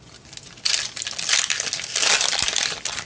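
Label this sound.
booster pack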